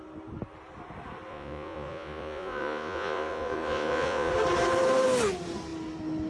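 Racing motorcycle on a road circuit approaching flat out, its engine note growing steadily louder. It passes close by about five seconds in, the pitch dropping sharply as it goes past, then fades down the road.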